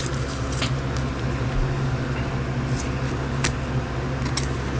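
Trading cards handled with gloved hands: a few faint clicks and rustles of card and plastic holders over a steady low hum.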